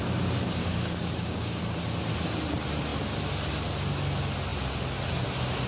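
Twin Yamaha 250 four-stroke outboards running at about 4,600 rpm, the boat doing about 28 knots: a steady engine hum under a loud, even rush of wind and water.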